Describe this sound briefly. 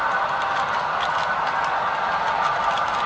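Model freight train's boxcars rolling past on the track.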